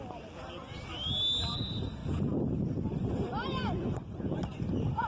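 Children's high voices shouting and calling out across a football pitch, over a steady rumble of wind on the microphone. A few sharp knocks come in the second half.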